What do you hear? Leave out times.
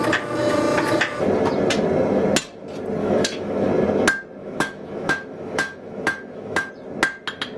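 Hand hammer striking a glowing steel knife blank on an anvil, drawing the blade out.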